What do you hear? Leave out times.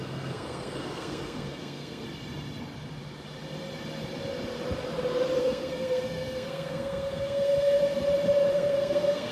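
Class 390 Pendolino electric train pulling out and gathering speed, with a steady low hum from its traction equipment.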